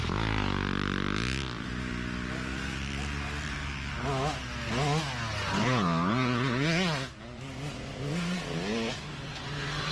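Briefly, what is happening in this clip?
Dirt bike engines revving hard and easing off as several riders pass in turn, the pitch climbing and dropping again and again with throttle and gear changes.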